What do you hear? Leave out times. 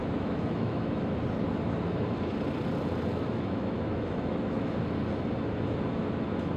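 Mercedes-Benz Citaro G C2 articulated city bus idling steadily while standing at a stop.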